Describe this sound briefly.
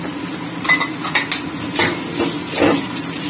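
Chicken, potato and carrot pieces frying in hot oil in a nonstick wok: a steady sizzle.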